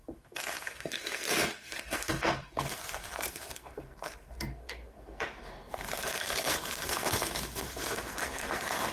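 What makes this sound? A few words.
plastic mailer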